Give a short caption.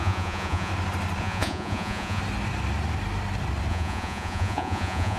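Diesel engines of heavy earthmoving machines, such as a bulldozer and dump trucks, running with a steady low drone, with a few sharp knocks.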